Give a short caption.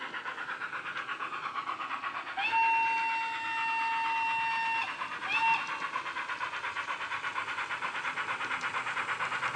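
Bachmann Webb Coal Tank OO-gauge model locomotive running with its coaches, a steady rushing noise of the train and its sound decoder that swells and fades as it passes.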